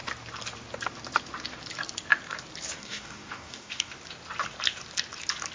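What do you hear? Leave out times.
Miniature pinscher chewing and gnawing a piece of raw chicken: a continuous run of small, irregular clicks and crunches from its jaws working the meat.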